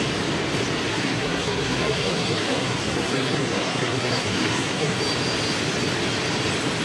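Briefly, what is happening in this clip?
Loaded coal hopper cars of a freight train rolling past steadily, their wheels rumbling and clattering on the rails, with faint high wheel squeals now and then.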